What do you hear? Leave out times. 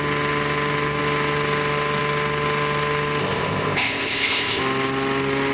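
Tractor engine driving a PTO-powered banana-waste shredder, running with a steady hum.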